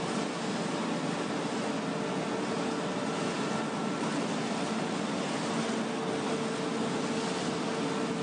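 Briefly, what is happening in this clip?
Dazzini TCI260VH quarry chain saw machine running while it cuts slate: a loud, steady mechanical drone with a constant whine over it.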